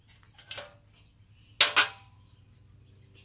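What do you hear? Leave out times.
Birds chirping faintly.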